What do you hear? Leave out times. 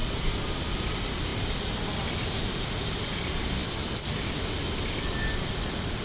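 Outdoor insect ambience: a steady high-pitched insect drone.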